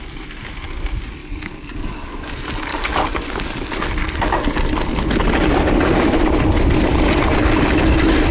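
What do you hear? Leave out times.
Mountain bike ridden down a dirt trail, heard from a chest-mounted action camera: tyres rolling over dirt, wind on the microphone, and frequent clicks and rattles from bumps.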